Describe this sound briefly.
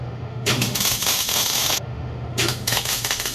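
Wire-feed (MIG) welder laying short stitch welds on a Dana 60 axle housing.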